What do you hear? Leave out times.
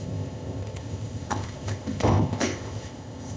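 Scattered light clicks and knocks.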